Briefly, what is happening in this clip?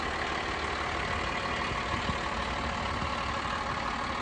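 Caterpillar 12H motor grader's turbocharged six-cylinder diesel engine idling steadily, heard close with the engine compartment open.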